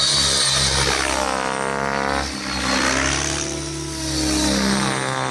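Blade 700X electric RC helicopter whining and whirring as it flies 3D manoeuvres, its pitch sweeping up and down and its loudness dipping twice, about two and three and a half seconds in.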